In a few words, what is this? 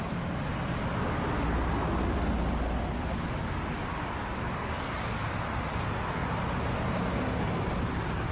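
road traffic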